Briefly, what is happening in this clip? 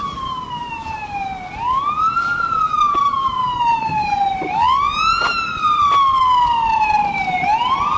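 An emergency-vehicle siren wailing.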